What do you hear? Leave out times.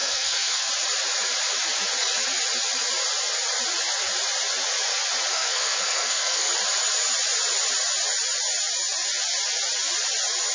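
A loud, steady hiss, like air or steam escaping under pressure.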